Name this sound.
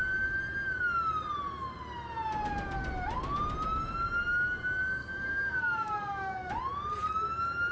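siren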